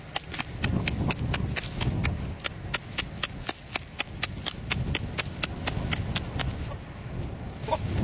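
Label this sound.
axe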